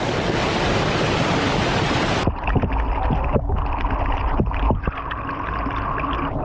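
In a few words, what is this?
waterfall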